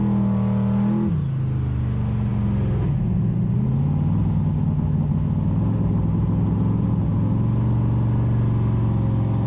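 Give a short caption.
Drag race car engine revving hard through a burnout, with the rear tyres spinning. The engine note climbs and falls several times.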